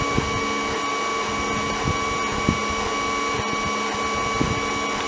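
A steady hum with a faint high whine running through it, and a few faint soft knocks scattered across it, the clearest about two and a half seconds in.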